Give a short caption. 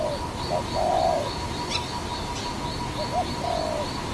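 Spotted dove cooing.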